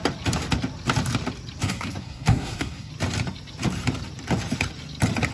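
Kitchen scissors snipping through crispy fried chicken pieces in a metal tray: a run of sharp, uneven snips, about two a second.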